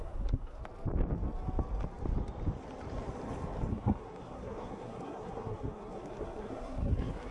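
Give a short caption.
Wind buffeting the microphone while riding a bicycle along a paved road.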